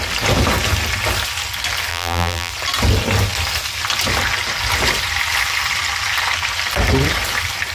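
Cooking oil sizzling steadily in a saucepan on the stove, with scattered pops and clicks, the sharpest about seven seconds in.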